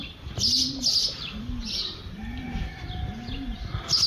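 A dove cooing: a steady run of low, rounded coos, about one every half second. Small birds chirp high a few times in the first two seconds.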